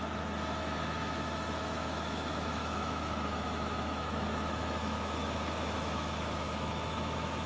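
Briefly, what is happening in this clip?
Heavy diesel engines of a motor grader and a Caterpillar bulldozer running steadily at low revs.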